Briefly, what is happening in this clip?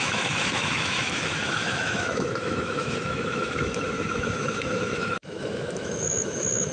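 Chicken curry cooking in a frying pan over an open wood fire: a steady sizzling hiss with a few sharp crackles from the burning sticks.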